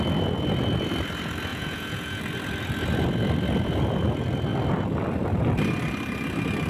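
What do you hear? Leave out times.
Motorcycle engine running while riding, with wind rushing over the microphone.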